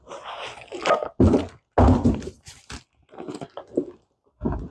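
Cardboard box and packing being shifted and rustled, with a series of knocks and thuds as a heavy Spec clutch and flywheel assembly is lifted out and set down on a wooden bench.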